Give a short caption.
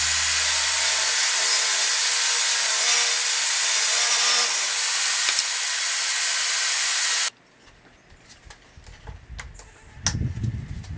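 Table saw made from a 7¼-inch circular saw running and ripping a board along its fence.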